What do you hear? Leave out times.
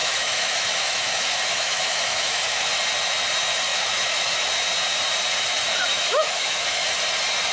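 A few scattered knocks and brief thumps.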